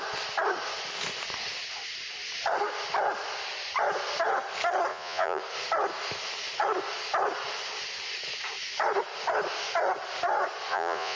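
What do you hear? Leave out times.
Black and tan coonhound barking treed at the base of a tree.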